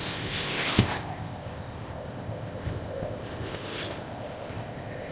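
Rustling for about a second that ends in a sharp click, then quiet outdoor ambience with a faint bird chirp.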